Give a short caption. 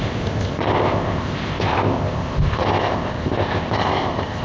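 Fireworks going off in scattered sharp pops.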